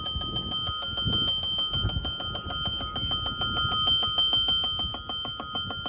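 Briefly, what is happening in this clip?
Electric platform bell at a railway station ringing continuously, struck in a rapid even rhythm with a high metallic ring.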